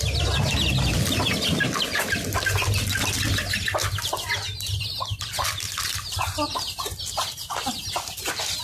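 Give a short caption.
A flock of young chickens clucking and calling in short repeated notes.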